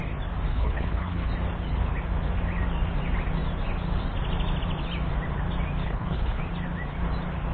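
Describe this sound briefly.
Wind buffeting the microphone as a steady low rumble.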